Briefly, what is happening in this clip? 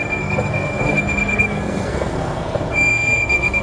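Motorcycle engine running with a low, steady rumble while stopped in traffic.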